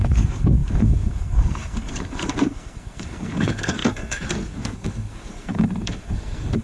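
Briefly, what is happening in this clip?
Crunching snowshoe steps in snow and knocks and clatter of gear being packed into a snowmobile's rear cargo box, over a low, uneven rumble.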